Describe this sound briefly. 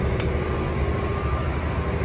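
Steady machinery hum with a few held whining tones over it and a couple of faint clicks.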